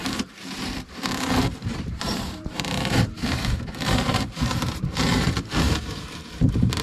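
Serrated bread knife sawing through foil-faced rigid foam insulation board in repeated back-and-forth strokes.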